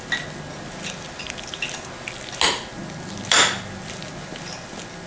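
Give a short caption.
Metal spoon clinking and scraping against a glass bowl while mashing cooked potatoes.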